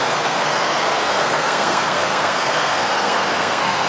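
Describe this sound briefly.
Steady outdoor ambience: a constant high-pitched insect drone over an even background hiss, with no distinct events.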